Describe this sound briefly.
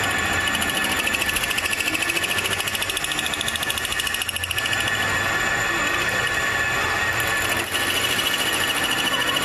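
Metal lathe running while a boring tool cuts inside a spinning metal ring: a steady machining noise with a high, squealing whine held throughout, dipping briefly a few times.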